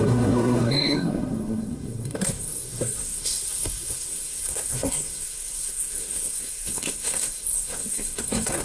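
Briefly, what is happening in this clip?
Britânia air fryer oven's fan running with a steady hum.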